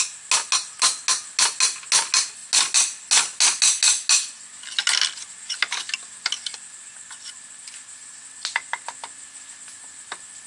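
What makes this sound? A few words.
clicks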